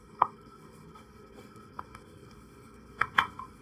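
Chalk tapping and scraping faintly on a blackboard as words are written: a few short, sharp ticks, with a quick cluster of strokes about three seconds in.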